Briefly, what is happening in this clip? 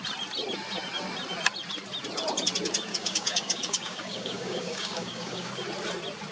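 Mallard ducklings peeping, a steady scatter of small high peeps.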